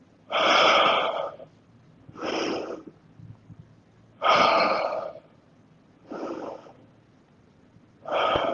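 A woman breathing deeply and audibly while holding a yoga lunge. Five breaths come about two seconds apart, alternating longer, louder ones with shorter, softer ones.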